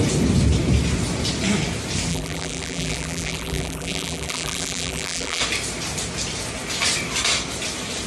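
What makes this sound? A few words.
thunderstorm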